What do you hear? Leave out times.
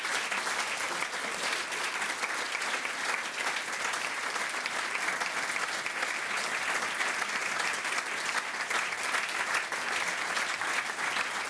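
Audience applauding, a dense and steady clapping from many hands.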